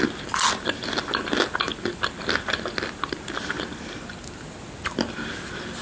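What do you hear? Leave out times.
Popcorn being chewed close to the microphone, crunching in clusters of sharp bites with quiet pauses between.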